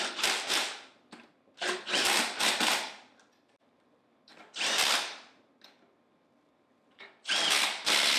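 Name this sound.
impact driver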